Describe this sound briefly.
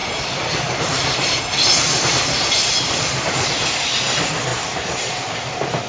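A JR Freight container train hauled by an EF210 electric locomotive passing close by. The wagons' wheels clatter rhythmically over the rail joints.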